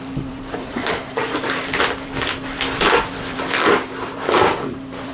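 Padded paper mailer envelope being torn open by hand: a run of short paper rips and crinkles, the three loudest coming close together in the second half.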